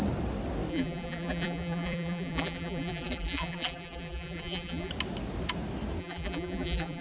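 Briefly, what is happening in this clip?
Small metal parts and tools being handled.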